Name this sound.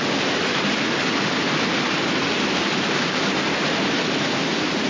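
waterfall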